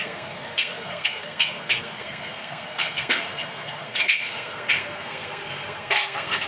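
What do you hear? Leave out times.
Small plastic bags crinkling in short sharp bursts as they are handled and emptied, over a steady rushing background noise.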